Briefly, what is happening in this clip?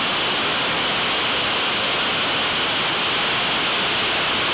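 Homemade jet engine built around a Dyson Supersonic hair dryer's compressor, running flat out at maximum power.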